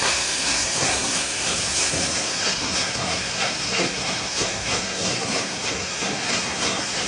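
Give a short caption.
Steam train on the move.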